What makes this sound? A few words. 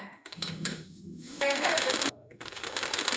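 sewing machine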